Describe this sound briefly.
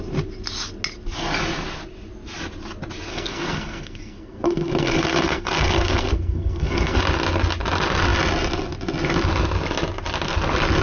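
Crushed dyed gym chalk crunching and grinding under a rolling pin and fingers: crisp scraping crackle in long strokes that swell and ease, with the odd sharp crack as pieces break.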